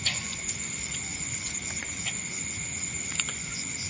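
Night insect chorus of crickets, a steady high shrill trill with a second steady lower note beneath it.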